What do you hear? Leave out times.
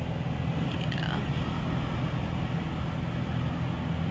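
Steady engine and road hum heard inside a car's cabin, rolling slowly in heavy traffic.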